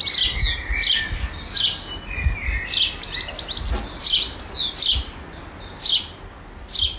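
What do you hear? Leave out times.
Songbirds chirping and trilling, several calls overlapping.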